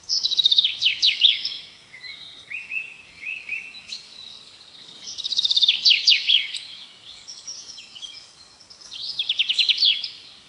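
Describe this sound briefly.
A bird singing.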